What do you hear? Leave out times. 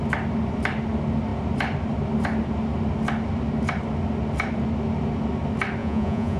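Knife chopping a zucchini on a cutting board.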